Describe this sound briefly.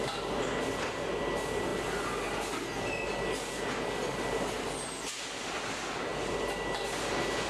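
Automatic open-mouth bagging machine running.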